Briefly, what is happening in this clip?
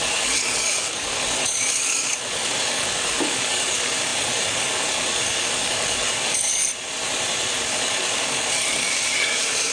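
Belt grinder grinding a steel knife blade made from a spanner: a steady abrasive rasp of metal on the running belt.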